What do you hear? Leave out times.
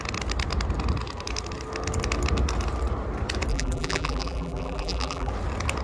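Outdoor street noise: a steady low rumble of road traffic, with many quick clicks and rattles throughout.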